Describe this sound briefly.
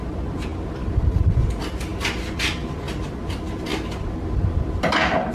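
Scissors cutting and handling paper as mail is opened: a run of short, crisp snips and rustles.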